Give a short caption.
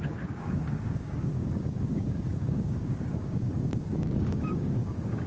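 Wind buffeting a camcorder microphone: a steady, uneven low rumble, with faint voices nearby.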